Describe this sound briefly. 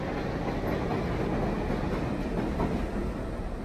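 Elevated subway train rumbling along the steel viaduct overhead.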